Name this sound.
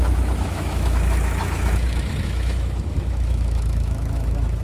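thresher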